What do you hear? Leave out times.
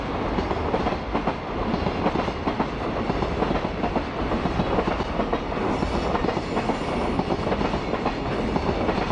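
Container wagons of a JR Freight train (Koki flatcars) rolling past, their wheels clacking over rail joints.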